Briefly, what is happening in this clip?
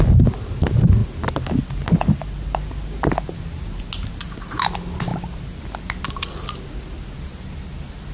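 Close-miked handling of a small glass dropper bottle: irregular clicks, taps and low thumps as the cap is worked and the glass dropper is drawn out.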